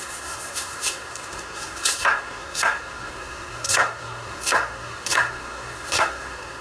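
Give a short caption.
Chef's knife slicing a red onion on a wooden cutting board: a crisp knock each time the blade meets the board.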